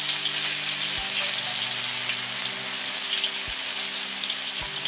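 Hot oil sizzling and crackling as cubes of tempeh deep-fry in a wok, with a few soft low knocks.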